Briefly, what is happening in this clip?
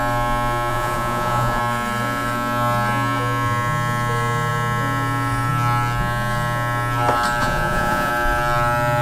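Corded electric hair clippers buzzing steadily as they shear a miniature schnauzer's coat, the buzz swelling slightly at times as the blade works through the fur.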